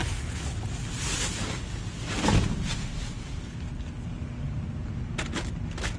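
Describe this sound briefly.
Plastic trash bags rustling and crinkling as a hand rummages through a dumpster, with a few sharp knocks.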